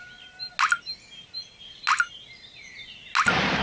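Water dripping from an old metal tap into a basin: three drops plop about 1.3 seconds apart, each followed at once by a smaller second splash. A faint background hiss comes up just after the third drop.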